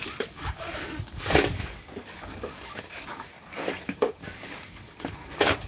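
Rubber bicycle tyre being worked around its rim by gloved hands: irregular rubbing and scuffing noises, with a few sharper scrapes about one and a half seconds in and near the end.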